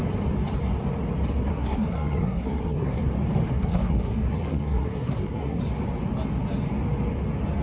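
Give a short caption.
Cabin noise of a Bombardier Electrostar Class 387 electric multiple unit running at line speed: a steady low rumble of wheels on rail and body vibration.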